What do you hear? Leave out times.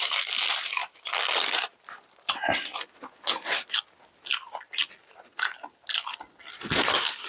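Crisp toasted plain laver (gim) being bitten and chewed: crunching in irregular bursts.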